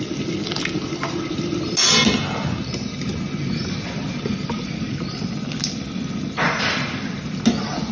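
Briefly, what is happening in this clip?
Wire spider strainer clinking and scraping against a steel pot while parboiled rice is lifted out of hot water, with water dripping and pouring off the rice.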